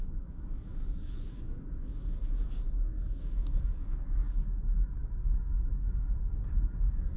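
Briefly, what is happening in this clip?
Kia EV6 electric car heard from inside the cabin while driving slowly: a steady low rumble of tyres and road.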